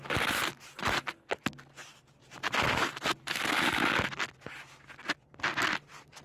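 Camera handling noise: the camera scrapes and crunches against gravel and a terracotta pot in several bursts, the longest near the middle, with sharp knocks in between.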